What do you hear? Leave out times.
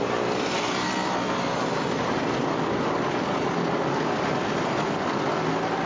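Vintage snowmobile engine running steadily at low speed, heard from on board the moving sled, its pitch wavering a little as the throttle changes.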